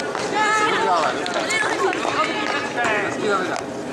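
Young footballers' voices shouting and calling to each other across the pitch, with a few sharp knocks in between.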